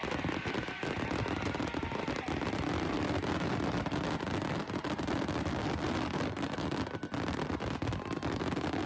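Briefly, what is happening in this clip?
Fireworks barrage.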